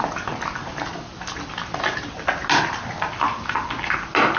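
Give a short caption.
A dog chewing and crunching dental chew sticks.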